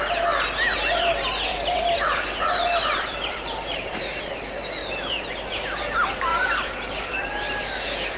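A chorus of many birds calling at once: short chirps and whistles sliding up and down, overlapping, with lower repeated calls underneath.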